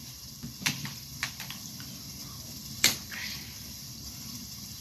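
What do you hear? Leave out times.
Plastic marker caps snapping on and off: a handful of sharp clicks.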